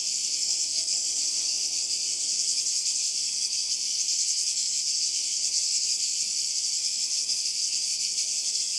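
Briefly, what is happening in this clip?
A dense chorus of cicadas, a steady high-pitched buzzing without a break.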